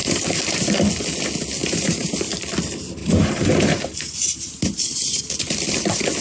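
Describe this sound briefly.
Hands crushing and crumbling crunchy reformed chalk-powder blocks: a dense, dry crackle of crunches and small snaps that goes on without a break.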